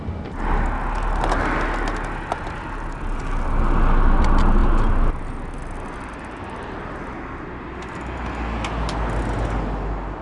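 Road bicycle rolling fast on an asphalt path: steady tyre and air noise that cuts off abruptly about four and a half seconds in. A quieter stretch follows, with a few light clicks.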